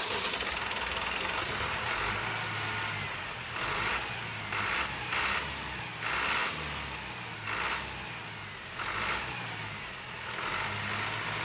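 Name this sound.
tractor engine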